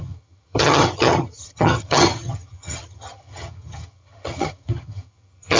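Metal clatter and knocks from a two-burner gas stove's pan-support grates being lifted, wiped with a cloth and set back down, a few knocks a second apart. Near the end an aluminium cooking pot is set down on the burner with a louder clank.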